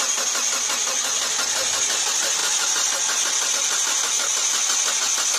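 Mitsubishi Lancer IX engine cranking steadily on its starter without firing, because the ignition coils are unplugged. The cranking drives the power steering pump to push old fluid out through the return hose.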